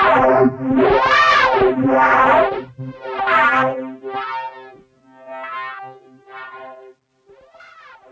Wobbling Computer Sounds
A wobbly sci-fi soundscape. I hope you like it!
If you want, you can always buy me a coffee. Thanks!
ambiance, atmosphere, noise, soundscape